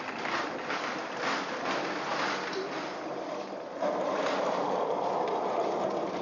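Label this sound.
trolley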